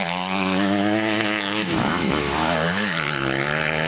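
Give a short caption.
Motocross dirt bike engine revving hard, its pitch dropping and climbing again a few times as the throttle is shut and reopened.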